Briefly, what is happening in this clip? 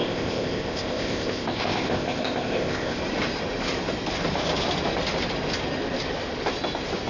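Freight train of hopper cars rolling past, steel wheels clicking over rail joints in a steady clickety-clack with scattered clanks.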